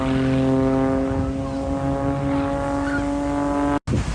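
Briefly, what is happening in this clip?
Propeller-driven aerobatic biplane flying overhead: a steady engine-and-propeller drone with a clear pitch.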